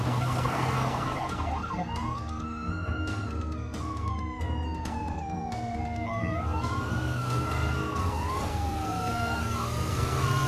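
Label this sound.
siren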